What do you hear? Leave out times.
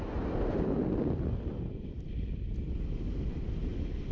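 Strong wind buffeting the camera's microphone in loud, gusting rumbles, with a few brief lulls.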